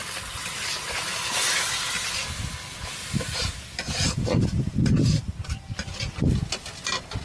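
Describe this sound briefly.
A metal spoon scrapes and taps round an iron karahi while onions and spices fry in hot oil.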